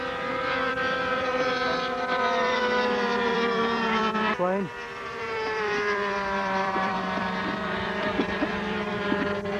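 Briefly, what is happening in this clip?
Radio-control model airplane's small glow engine running in flight, a steady high drone whose pitch slides gradually down and jumps back up a few times as the plane flies its passes.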